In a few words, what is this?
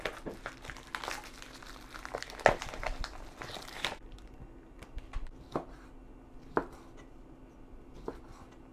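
plastic packaging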